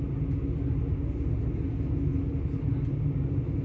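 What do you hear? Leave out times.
Steady low rumble of a regional passenger train running, heard from inside the carriage, with a few faint clicks from the wheels over rail joints.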